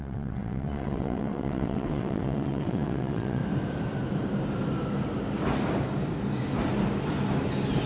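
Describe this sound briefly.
New York City subway train pulling into the station.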